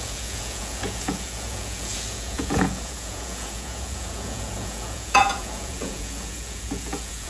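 Chopped onions and turmeric sizzling in ghee in a non-stick frying pan while a wooden spatula stirs them, scraping and knocking against the pan now and then; the sharpest knock comes about five seconds in.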